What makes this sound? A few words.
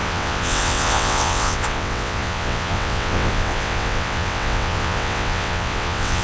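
fishing reel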